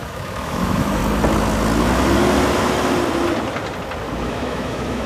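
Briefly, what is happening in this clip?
JCB backhoe loader's diesel engine running under load as it pushes soil with its front bucket, the engine note rising and falling in pitch with the work.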